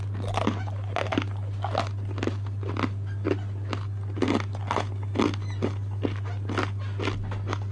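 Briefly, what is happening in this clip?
A person chewing a crunchy snack close to a microphone.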